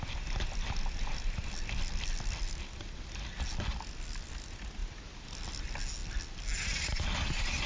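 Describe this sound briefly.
A Shimano Exsence 3000 spinning reel being cranked in uneven bursts while a hooked fish is reeled in, with knocks, clicks and rubbing of hands and rod close to a body-mounted camera microphone.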